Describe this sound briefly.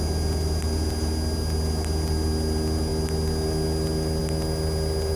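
1976 Cessna 172M's four-cylinder Lycoming O-320 engine and propeller running at full takeoff power: a steady, unchanging drone as the plane accelerates and climbs out.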